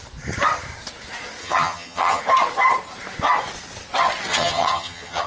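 A dog barking, about ten short barks in quick uneven runs that stop shortly before the end.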